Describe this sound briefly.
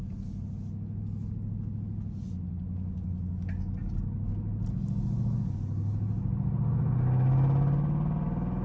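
Dodge Durango SRT 392's 6.4-litre HEMI V8 pulling away under throttle, heard from inside the cabin.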